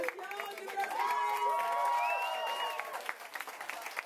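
A small crowd cheering and whooping, several voices holding long calls at once, over scattered hand clapping.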